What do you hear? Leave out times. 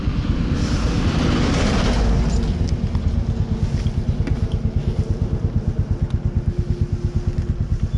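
Motorcycle engine running at a steady pace, with an even, rapid pulsing exhaust beat.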